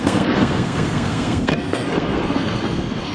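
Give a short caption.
Aerial fireworks display: a dense, continuous run of shell bursts and bangs.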